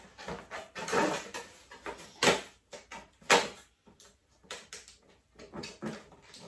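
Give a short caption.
A cardboard tripod box being handled and opened, with a run of scrapes, rustles and knocks.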